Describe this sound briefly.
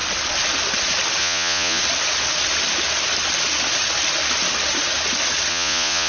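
Water from a raised spa spilling over a brick spillway into a swimming pool.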